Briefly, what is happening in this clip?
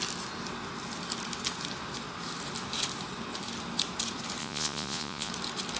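Paper rustling with small irregular clicks as folded 3D origami paper units are handled and pressed together, over a steady background hiss.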